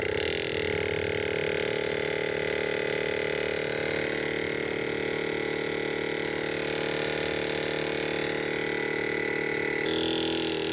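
LG inverter refrigerator compressor, run by its control board in test mode, with a steady hum and whine. About nine and a half seconds in its pitch steps up as the board raises its speed.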